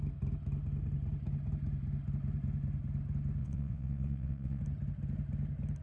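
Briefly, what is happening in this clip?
Harley-Davidson Road Glide's Milwaukee-Eight V-twin, with an S&S 475 cam and Bassani 2-into-1 exhaust, idling steadily as it warms up after a cold start. It has the lumpy lope of the performance cam, not yet at its fullest while the engine is still cold.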